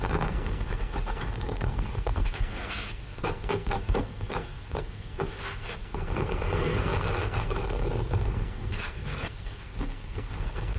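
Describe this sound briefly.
Steel G-pen dip nib scratching across paper in short, irregular inking strokes.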